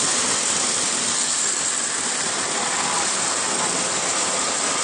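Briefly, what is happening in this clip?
Lionel O-gauge model trains running on the layout: a steady whir and hiss from the motors and wheels on the three-rail track, at an even level.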